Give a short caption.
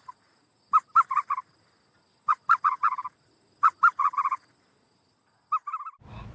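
Dogs whining in high-pitched yelps that fall in pitch.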